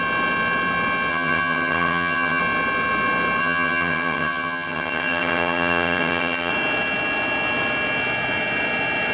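Steady engine noise: an even rushing with several high, steady whining tones, whose pitches shift about halfway through.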